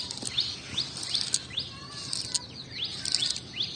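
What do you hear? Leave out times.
Small birds chirping: runs of quick, sharply falling high notes repeated many times.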